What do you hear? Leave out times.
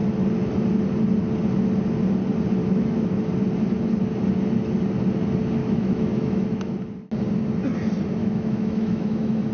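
Steady cabin drone of an Airbus A320neo with CFM LEAP-1A engines running, a constant low hum over rushing air noise.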